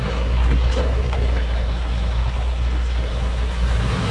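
Chevrolet Colorado ZR2 pickup's engine running steadily at low revs as the truck crawls over rock, with scattered small ticks and clicks; the revs begin to rise near the end.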